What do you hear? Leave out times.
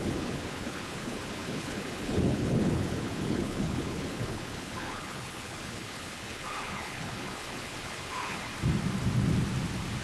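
Steady heavy rain with thunder rumbling several times.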